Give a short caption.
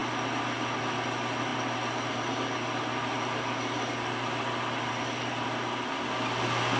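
Machine-tool spindle running steadily, spinning a rubberized abrasive bit that is pressed onto an aluminum dash panel to engine-turn overlapping circles.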